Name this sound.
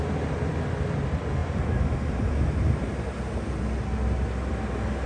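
diesel engine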